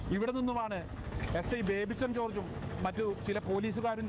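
A man talking in Malayalam, with a vehicle engine running in the background under his voice.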